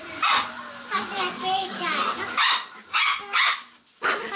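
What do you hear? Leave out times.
Small dog barking repeatedly, short sharp barks in quick runs of two to four, with a young child's voice between them.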